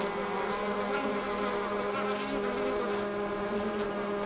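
Honeybees humming on an open hive frame: a steady, pitched buzz from many bees at once.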